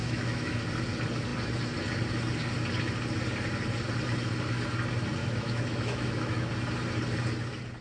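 GE GTW335A top-load washing machine running with a steady hum and rush, which stops abruptly about seven and a half seconds in. A couple of faint clicks follow as the machine sits quiet between stages of its cycle.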